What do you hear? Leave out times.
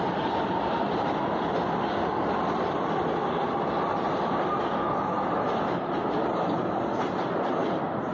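Metro train pulling out at speed.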